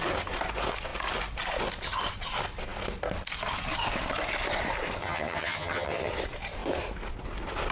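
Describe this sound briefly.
Close-miked crunching of small pink ice pieces being bitten and chewed, dense and loud.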